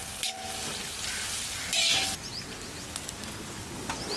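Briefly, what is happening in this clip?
Metal spatula scraping and clanking against a large black wok and a steel bowl as fried egg noodles are scooped out, with a hiss of sizzling and brief metallic ringing.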